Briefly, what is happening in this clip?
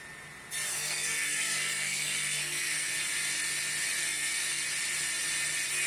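Table saw cutting through a wooden board. The blade runs freely with a steady hum and a thin whine.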